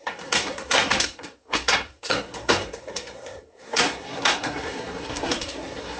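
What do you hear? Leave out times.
Hand-worked barrel-reaming bench turning a reamer through a rifle barrel bore.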